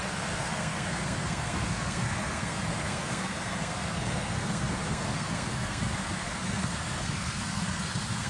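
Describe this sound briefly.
Waterfall and white-water rapids rushing steadily, a deep, even noise with no breaks.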